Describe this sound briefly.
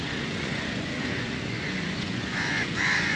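Loud engine noise from something passing.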